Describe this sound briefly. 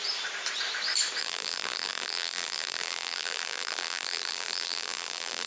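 Woodland ambience: a bird sings rapid runs of chirps, again and again, over bursts of high buzzing.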